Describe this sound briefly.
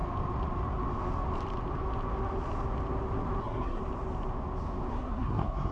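Steady vehicle running noise: a constant low rumble with a faint engine hum that slowly rises and falls in pitch.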